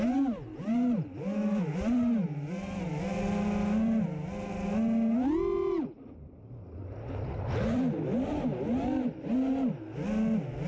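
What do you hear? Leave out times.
Brushless motors and props of a 5-inch FPV freestyle quadcopter (Hypetrain 2450kv motors, DAL Cyclone 5050 props) whining, the pitch swinging rapidly up and down with throttle.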